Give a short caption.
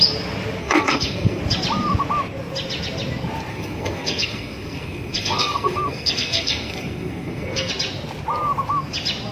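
Birds chirping and calling.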